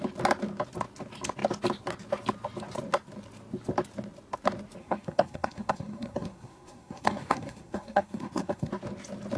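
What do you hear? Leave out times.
Fingertips pressing and patting soft yeast dough out across a round aluminium baking tray.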